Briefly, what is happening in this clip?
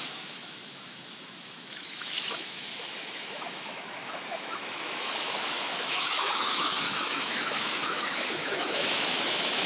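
Ocean waves breaking on a beach, surf washing up and back in swells.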